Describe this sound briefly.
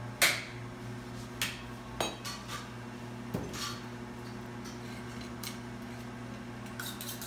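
Butcher's cleaver chopping beef on a wooden block.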